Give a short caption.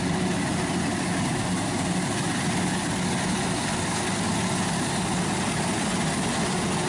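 Kubota rice combine harvester's diesel engine and threshing drum running steadily under load as it cuts rice through soft, boggy ground.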